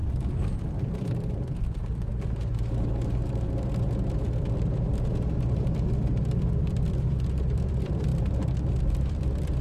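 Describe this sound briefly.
Heavy rain falling on a moving car's roof and windscreen, heard from inside the cabin as a dense, steady patter over the low rumble of the car and its tyres on the wet road.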